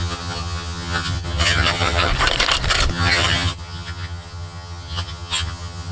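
Cleaver chopping crusty toasted bread on a wooden board, the crust crunching and crackling for nearly four seconds. It stops abruptly and gives way to a quieter stretch with a few light clicks.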